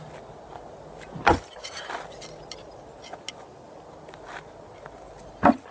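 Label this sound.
thrown knife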